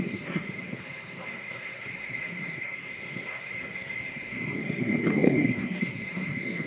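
Cutting horse's hoofbeats thudding on soft arena dirt as it works a cow, uneven and loudest about five seconds in, over a steady high-pitched whine.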